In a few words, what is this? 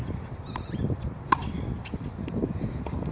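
tennis racket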